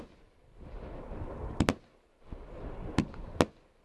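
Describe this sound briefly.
Oriental Fireworks Frozen Sun fan barrage cake firing.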